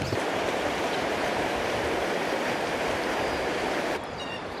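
Floodwater rushing steadily as it pours over the edge of a paved road onto grass. The rushing cuts off about four seconds in, leaving a quieter outdoor background with a few short high chirps.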